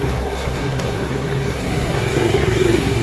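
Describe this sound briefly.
An engine running steadily, a low hum with a few tones that waver slightly in pitch.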